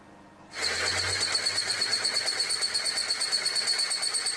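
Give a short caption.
Milling-machine spindle driving a twist drill into a cast metal plate.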